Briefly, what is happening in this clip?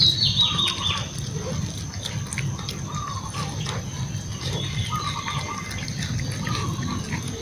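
Puppies eating cooked rice from a metal tray, close up: wet chewing, smacking and snuffling with many small clicks.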